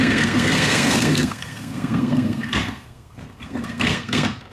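Small motorized toy train running on plastic track, with a rattling buzz from its motor and gears. Later come a few sharp plastic knocks.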